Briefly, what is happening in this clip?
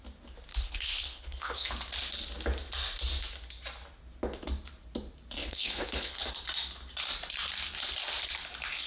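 Crinkly wrapper layers being peeled and crumpled by hand off a small L.O.L. Surprise ball, crackling in several spells with quieter pauses between them and a few sharp clicks.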